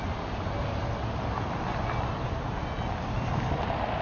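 Steady hum of road traffic, with a low, uneven rumble of wind on the microphone.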